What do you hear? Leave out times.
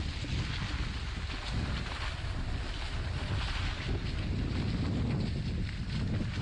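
Wind buffeting the microphone over the steady noise of mountain bike tyres rolling on a dry, leaf-covered dirt trail.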